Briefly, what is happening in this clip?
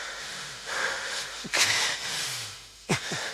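Noisy, hoarse breathing in several drawn-out breaths.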